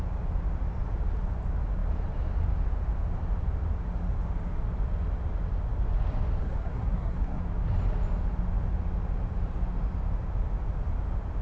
Piatkowo district, Marysienki alotments - morning chirp
a bird chirping in the morning before sunrise. dense noise of the waking city. mother with kids passing by. (roland r-07)